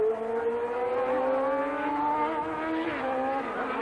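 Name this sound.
race car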